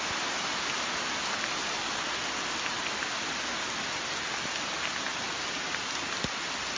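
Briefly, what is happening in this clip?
Heavy rain falling steadily, a dense hiss with scattered drops ticking close by.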